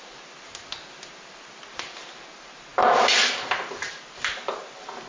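A few faint ticks, then about three seconds in a loud knock as a homemade steel F-clamp is set down on a wooden workbench, followed by several lighter clatters of its steel parts.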